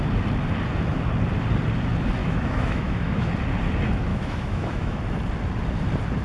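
Wind buffeting the microphone, a steady low rumbling rush with no clear engine note.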